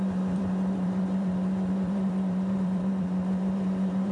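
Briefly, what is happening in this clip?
Yamaha outboard jet-drive boat motor running at full speed, a loud, steady, unchanging drone.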